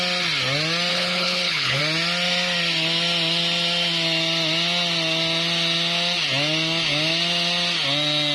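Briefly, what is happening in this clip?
Husqvarna 395XP two-stroke chainsaw at full throttle, cutting through a sengon log.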